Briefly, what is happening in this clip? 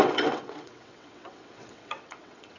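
Stirring shredded chicken into thick gravy in a metal saucepan with a spatula.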